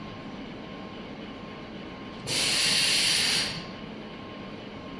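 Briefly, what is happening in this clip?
Steady hum of an avocado packing line's conveyor machinery.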